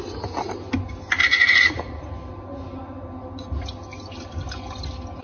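Almond milk poured from a carton into a stainless steel milk-frother jug, one short pour about one and a half seconds in.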